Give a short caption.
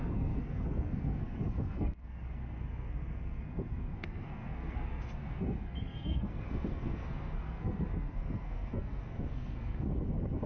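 Road and engine noise of a moving car heard from inside, a steady low rumble with tyre and wind hiss.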